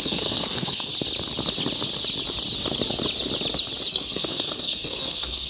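Many young chicks peeping at once, a dense chorus of short high cheeps. Light scratching and scuffling runs underneath as they move about in a cardboard box.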